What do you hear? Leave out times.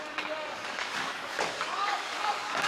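Ice hockey rink sound: sticks and puck clacking against the ice and boards under players and spectators calling out.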